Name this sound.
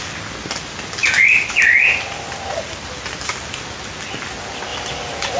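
bird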